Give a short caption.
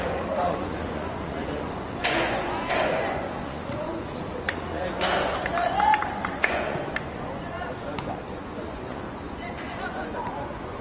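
Indistinct shouts and calls of voices across a football pitch.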